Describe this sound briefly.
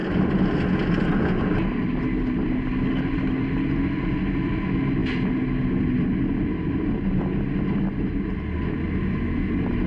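Freightliner plow truck's diesel engine running steadily as the truck drives.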